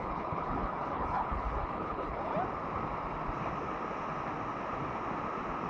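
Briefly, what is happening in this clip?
Steady rushing noise of river water and wind.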